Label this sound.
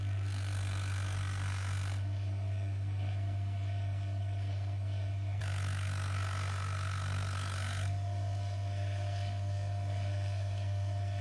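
bench grinder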